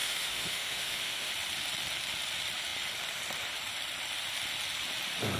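Chopped mixed vegetables sizzling in hot oil in a kadai, a steady frying hiss.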